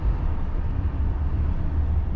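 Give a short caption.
Steady road noise inside a moving car: a low rumble of engine and tyres on the road.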